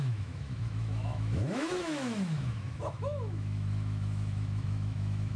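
Kawasaki Z1000 inline-four idling through a new aftermarket exhaust, with its dB killers still fitted. The rider blips the throttle three times: one rev falls away at the start, the biggest comes about one and a half seconds in, and a short one follows about two and a half seconds in, each dropping back to idle.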